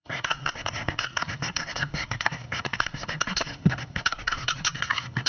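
Marker writing on a whiteboard: a quick, unbroken run of short scratching strokes that starts abruptly and cuts off sharply near the end.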